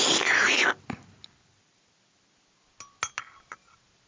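A breathy, whisper-like rush of about a second, then near the end a few short clinks of wooden chopsticks against a ceramic bowl.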